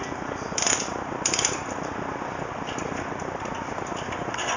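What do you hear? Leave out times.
Hand screwdriver driving the mounting screws of a computer case fan into a metal PC case: irregular clicks and scrapes of the bit, screw and fan frame.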